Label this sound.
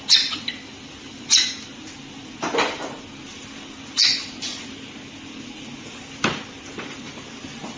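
parrot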